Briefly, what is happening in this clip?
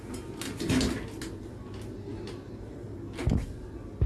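A few knocks of a slotted skimmer against a frying pan.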